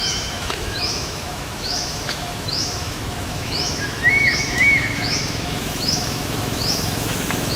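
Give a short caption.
Forest ambience.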